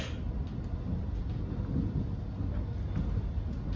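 Steady low rumble of an X'Trapolis electric train running over the tracks, heard from inside the carriage, with a brief hiss right at the start and a few faint clicks of the wheels over rail joints.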